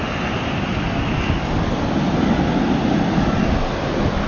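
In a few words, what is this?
wind and water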